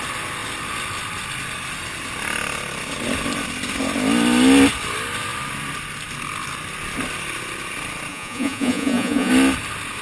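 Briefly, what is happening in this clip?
Dirt bike engine heard from the rider's helmet, revving up and dropping back over and over as the bike accelerates and shifts along a rough trail.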